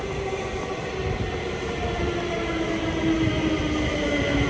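Stockholm metro train approaching through the rock tunnel into the station: a low rumble that grows slowly louder, with a whine that slowly falls in pitch as the train slows to stop.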